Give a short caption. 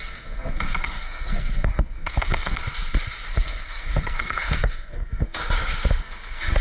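Airsoft guns firing in rapid strings of sharp pops.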